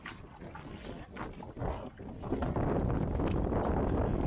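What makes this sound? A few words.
wind noise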